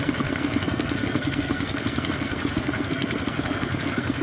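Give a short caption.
Single-cylinder diesel engines of two-wheel hand tractors running steadily at working speed as they drag levelling boards through a flooded rice paddy.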